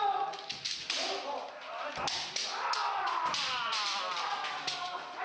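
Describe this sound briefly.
Kendo sparring: many voices shouting kiai at once, overlapping and drawn out, over repeated sharp cracks of bamboo shinai striking each other and the armour, with the thud of stamping feet on the wooden floor.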